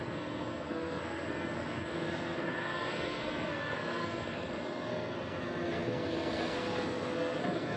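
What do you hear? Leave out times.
Machinery of the Liebherr P995 backhoe dredger running steadily, with whining tones that shift in pitch as the boom swings.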